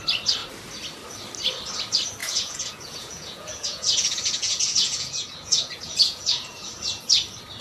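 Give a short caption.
A flock of house sparrows chirping incessantly while feeding, many short overlapping chirps in dense irregular bursts, with a few wing flutters as birds hop and jostle.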